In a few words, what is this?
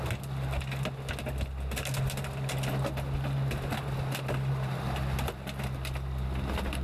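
fish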